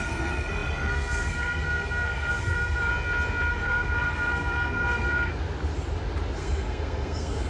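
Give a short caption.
Freight train of autorack cars rolling past with a steady low rumble and rattle, fading as the train moves away.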